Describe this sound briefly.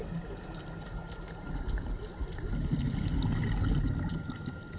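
Underwater breathing of a scuba diver on a regulator.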